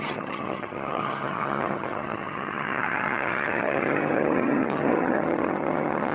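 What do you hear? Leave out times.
Dirt bike engine running, picked up by a helmet-mounted camera.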